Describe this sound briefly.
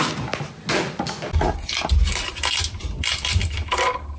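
Irregular light clicks, knocks and rustles of handling and movement close to the microphone.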